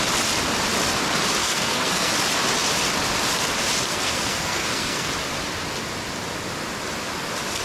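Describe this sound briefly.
Small waves breaking and washing up over a sandy beach in a steady rush of surf, with wind buffeting the microphone.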